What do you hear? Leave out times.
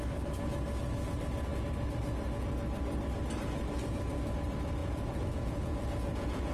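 Diesel locomotive engine running steadily under way, heard from inside the cab.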